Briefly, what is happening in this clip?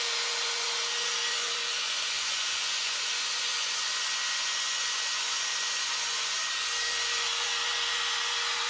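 Electric die grinder running at a steady high whine while its flame-shaped carbide burr grinds into the wood of a carved bear's face, rounding out the eyeballs.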